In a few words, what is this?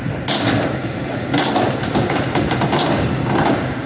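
kitchen pans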